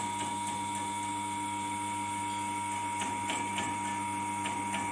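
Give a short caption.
Electric potter's wheel spinning with a steady motor whine.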